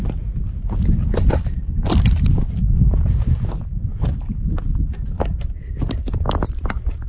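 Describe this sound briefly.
Footsteps on a rocky trail of loose stones and gravel, a string of irregular sharp steps, with wind rumbling on the microphone.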